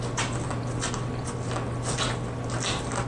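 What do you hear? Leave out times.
Close-miked biting and chewing of boiled corn on the cob.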